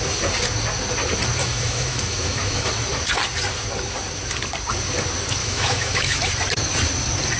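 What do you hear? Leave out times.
Water splashing and sloshing in short, irregular bursts as a person wades through knee-deep water and pulls leafy branches out of it.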